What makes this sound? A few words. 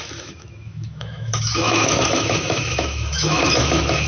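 sewing machine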